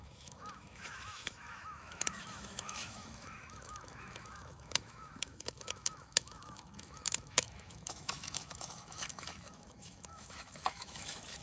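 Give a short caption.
Small fire of dry leaves and twigs crackling in a metal fire pit.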